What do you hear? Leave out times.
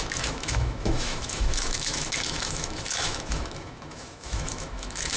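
Foil trading-card pack wrappers being torn open and crinkled by hand, in several short irregular rips and rustles.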